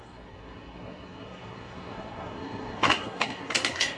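Metal clanks and knocks from a small Honda tiller being tilted by hand to let surplus engine oil run out, with a quick cluster of sharp knocks about three seconds in over a faint, slowly rising hiss.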